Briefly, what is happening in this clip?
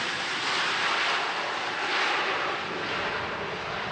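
Twin jet engines of an Airbus A321 running loud as it rolls along the runway.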